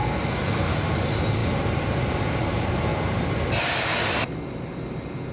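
Electric train running by with a steady low rumble. About three and a half seconds in there is a short burst of hiss, and then the sound drops away abruptly.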